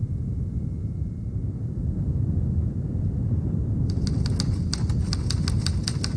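A low, steady rumble, joined about halfway through by a rapid run of sharp, irregular clicks like keys being typed, several a second.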